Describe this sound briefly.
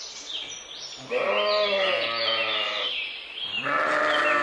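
Sheep bleating over and over.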